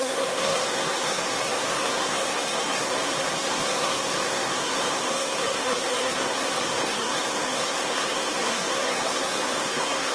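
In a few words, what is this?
carpet washer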